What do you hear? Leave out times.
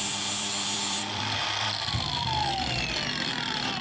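Electric grinder running while a TIG welding tungsten electrode, spun in a drill, is ground to a point against it, a steady grinding hiss over the motor hum.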